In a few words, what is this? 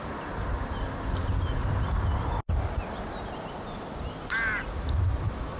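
bird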